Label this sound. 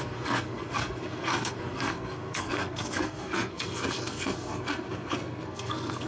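ice chewing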